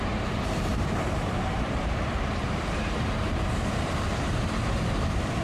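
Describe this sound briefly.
Diesel engines of several excavators and dump trucks running together in a steady din, with a constant low hum.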